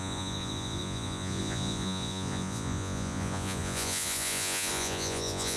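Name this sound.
plastic bag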